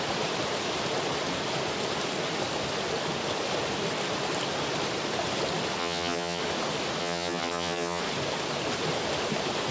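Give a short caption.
A stream of running water rushing steadily, an even noise that does not let up, with a couple of brief ticks late on.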